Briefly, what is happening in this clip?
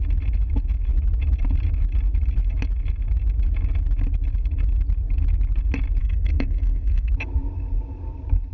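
Wind buffeting the microphone of a handlebar-mounted camera on a moving bicycle, a loud steady rumble.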